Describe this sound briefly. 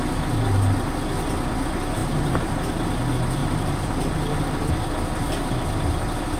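Vehicle engine idling steadily with a low rumble.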